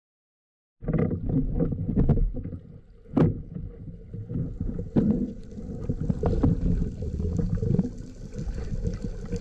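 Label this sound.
underwater noise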